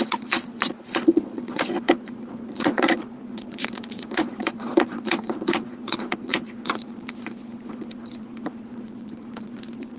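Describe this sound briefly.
Kitchen knife striking a wooden cutting board in fast runs of sharp taps, sped up in time-lapse, over a faint steady low hum.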